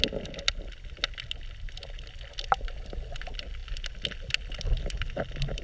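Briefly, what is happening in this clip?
Water heard through an underwater camera.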